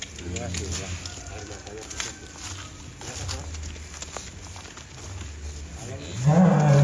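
Cattle lowing: one long, loud, low moo that rises and falls in pitch, about six seconds in, over a low steady rumble and faint voices.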